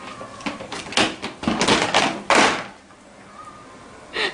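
A run of about five sharp knocks and rattles within two seconds from a plastic pet carrier on a tile floor, as the cat shut inside moves and bumps against it.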